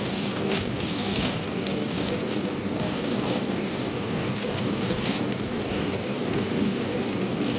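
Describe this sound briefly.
Warehouse supermarket background: a steady mechanical hum with several short rustles or clicks.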